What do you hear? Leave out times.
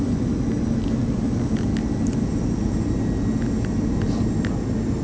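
Steady low roar of jet engines and airflow heard inside the cabin of an Airbus A320 in flight, with a faint high whine that drifts slightly upward.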